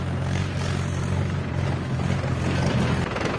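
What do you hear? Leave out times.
Diesel farm tractors pulling trolleys driving past.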